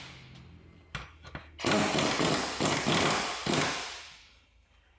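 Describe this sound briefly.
Tools clinking and knocking on metal.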